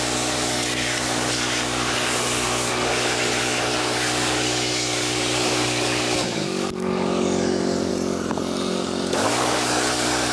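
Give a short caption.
Pressure washer running, its water spray hissing over a steady machine note.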